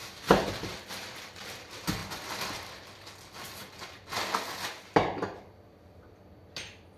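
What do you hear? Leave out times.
Spices being added by hand to a bowl of köfte mince: rustling and a few knocks of a jar being poured.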